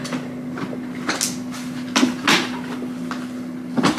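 A few short clicks and knocks from an Evenflo Pivot stroller being handled, its parts and latches being worked by hand; the loudest knock comes about two and a half seconds in.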